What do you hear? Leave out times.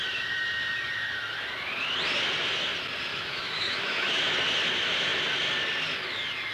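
Blizzard wind.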